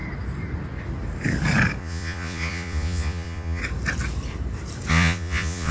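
Small Maltese x Shih Tzu dog growling and huffing in short bursts, a few times, while tugging on a rope toy.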